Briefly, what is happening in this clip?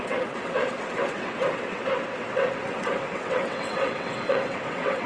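O scale model steam locomotive, a K-Line New York Central Hudson, and its train running on three-rail track: a steady rolling rumble of wheels on the rails.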